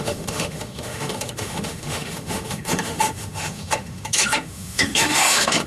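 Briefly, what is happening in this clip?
Socket ratchet wrench clicking in repeated strokes, backing out the rusty hex-head bolt that holds a gas furnace's ceramic spark igniter bracket.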